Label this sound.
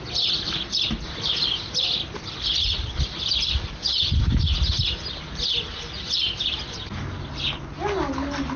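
bird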